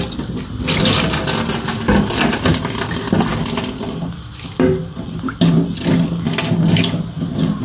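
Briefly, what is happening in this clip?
Tap water running and splashing into stone mortars in a stainless steel sink, with irregular knocks and clatter as the wet mortars are turned and handled.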